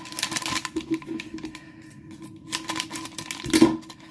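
Crinkling and crackling of a Lego minifigure blind bag being handled and opened, with a louder crackle near the end.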